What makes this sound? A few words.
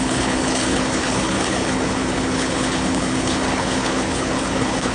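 kitchen utensils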